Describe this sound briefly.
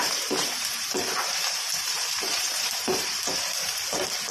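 Paneer cubes, chopped onion and green chilli frying in oil in a nonstick kadhai: a faint steady sizzle with scattered small pops and clicks, and spatula strokes on the pan.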